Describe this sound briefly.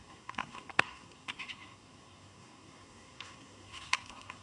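Irregular plastic clicks and scrapes as a battery is fitted into the battery compartment of a Parkside auto-darkening welding helmet's filter cartridge.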